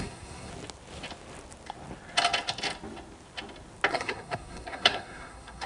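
Small metallic clicks and scrapes as a cable terminal nut is turned down by hand onto a power inverter's post, coming in a few short bursts, the busiest about two seconds in.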